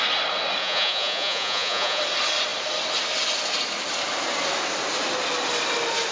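Etihad Boeing 777 jet engines on final approach as the airliner passes low overhead: a loud, steady rush with a high fan whine. A lower tone falls in pitch about four seconds in as the aircraft moves away.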